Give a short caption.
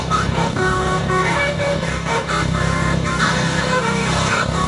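Basuri multi-tone telolet air horn on a Wijaya Trans bus playing a fast tune of quick rising and falling notes.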